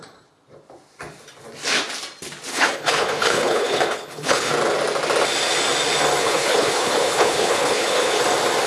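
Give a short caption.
A Bosch rotary hammer driving a 65 mm core drill bit into a cement screed floor.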